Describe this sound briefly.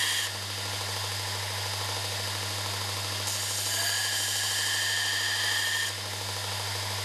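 Belt sander running with a steel chisel pressed against the belt, grinding a new cutting edge: a steady motor hum under a harsh, hissing grind.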